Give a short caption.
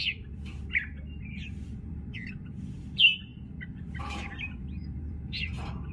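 Bulbuls calling.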